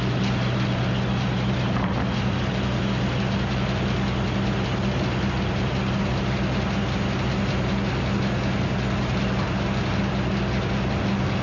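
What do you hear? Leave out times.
Circular sawmill running steadily, its drive and big blade giving an even low hum with no rise or drop and no cut through the wood.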